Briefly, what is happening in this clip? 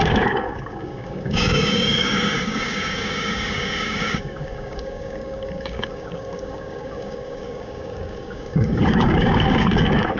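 Scuba diver breathing underwater through a regulator: a hiss on each inhale.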